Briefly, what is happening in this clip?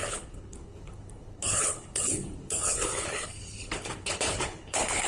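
A spatula scraping and stirring a thick tomato and curd masala around a non-stick kadai in quick, uneven strokes. The stirring is kept up without a break so the curd does not split.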